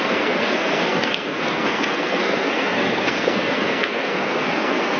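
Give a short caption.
River water rushing steadily over a shallow stony riffle, with a few faint brief knocks.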